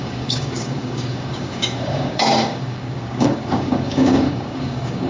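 Kitchen handling sounds at a clay cooking pot of tamarind water: faint clicks, one sharp knock about two and a half seconds in, then a few softer knocks and handling noises, over a low steady hum.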